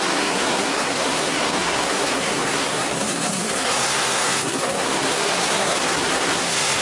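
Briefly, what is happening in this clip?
Steady rushing hiss of a helicopter in flight, heard from inside the cabin, swelling slightly now and then.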